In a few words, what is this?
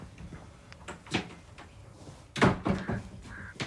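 door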